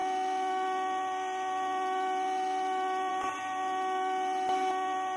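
South Carolina Stingrays hockey goal horn, an air horn sounding one long, steady blast.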